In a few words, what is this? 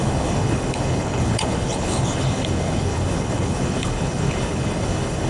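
fishing reel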